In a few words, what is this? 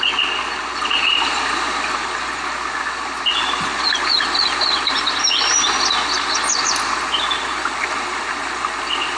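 songbird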